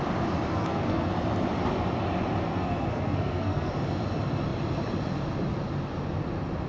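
Jet engines of a twin-engine airliner running at low power as it slows and turns on the runway after landing: a steady roar that slowly fades.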